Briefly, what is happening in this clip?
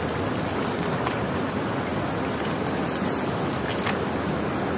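Night insects calling.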